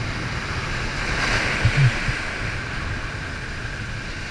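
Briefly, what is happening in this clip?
Wind buffeting the microphone over the steady rush of water and surf.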